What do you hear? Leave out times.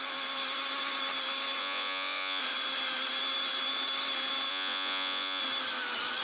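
Greenworks 80V brushless cordless chainsaw cutting through a log: a steady electric-motor whine with chain rattle, its pitch wavering slightly as it cuts.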